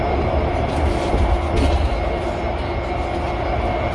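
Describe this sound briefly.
Cabin noise of a Mercedes-Benz eCitaro G articulated electric bus under way: a steady low rumble of tyres and chassis with a faint steady high tone, and a few short knocks and rattles as it rides over the road.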